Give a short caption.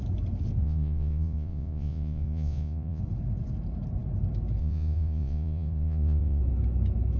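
Low rumble of a car driving, heard from inside the cabin: engine and tyre noise that swells and eases as the car winds along the road, with a few light knocks.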